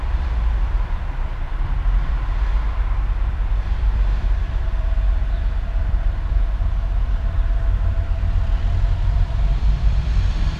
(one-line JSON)
{"title": "all the mornings of the ... - aug 22 2013 thursday 07:26", "date": "2013-08-22 07:26:00", "latitude": "46.56", "longitude": "15.65", "altitude": "285", "timezone": "Europe/Ljubljana"}